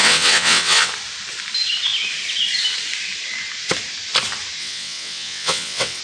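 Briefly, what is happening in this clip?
Small birds chirping, with wood being worked by hand.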